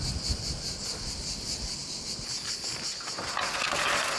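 Insects chirping in a steady, pulsing chorus. About three and a half seconds in, two sharp knocks and a brief rattle as a wooden farm gate is handled.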